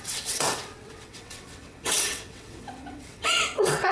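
A few sharp taps, then a girl laughing in high-pitched giggles near the end.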